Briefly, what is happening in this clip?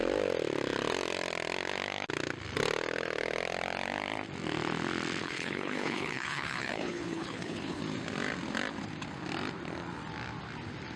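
Several motocross bikes racing, their engines revving up and falling back over and over, overlapping as they pass.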